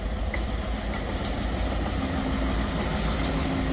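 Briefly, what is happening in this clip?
Diesel locomotives passing at close range under power, their engines running with a heavy low rumble.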